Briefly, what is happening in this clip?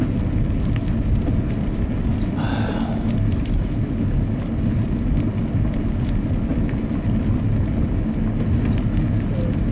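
Wind rumbling on the microphone during a bicycle ride, a steady low rumble with no rhythm.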